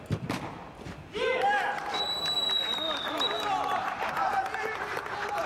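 A football struck hard, one sharp thud about half a second in, then men shouting and a referee's whistle blown once for about a second and a half, signalling a goal.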